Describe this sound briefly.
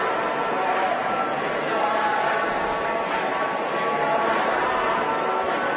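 Ice hockey arena crowd noise: a steady, even mass of voices from the stands.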